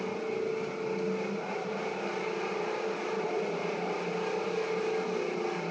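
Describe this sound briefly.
Steady mechanical hum of a running motor or fan, a constant drone with a haze of air noise that does not change.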